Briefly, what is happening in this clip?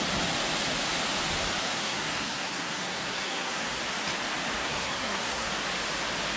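Small bush waterfall pouring into a creek pool: a steady, even rush of falling water.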